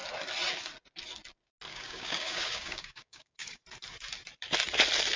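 Thin plastic bags of diamond-painting drills crinkling as they are handled, in three bursts with small clicks in between.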